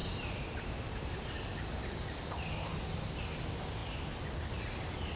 Owl Creek Trail, Queeny Park, St. Louis, Missouri, USA - Under the Pawpaw
Evening recording in a pawpaw patch adjacent to the Owl Creek Trail
Missouri, United States